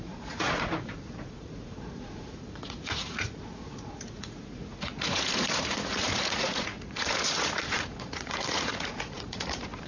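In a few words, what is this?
plastic bag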